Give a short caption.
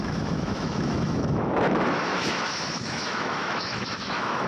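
Heavy wind buffeting the phone's microphone as the filmer skis down a groomed slope, mixed with the hiss of skis on snow.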